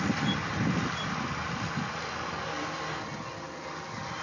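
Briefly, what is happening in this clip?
Tractor engine running steadily while it pulls a Vicon round baler, the baler's mechanism running with it.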